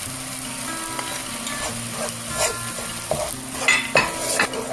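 Plastic spatula stirring and scraping brown sugar into hot sugar syrup in a nonstick frying pan, with a light sizzle. A few sharp scrapes come close together in the second half.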